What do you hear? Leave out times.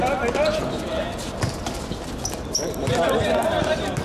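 Men's voices calling out during a small-sided football game, with a few sharp thuds of the ball being kicked on a hard court.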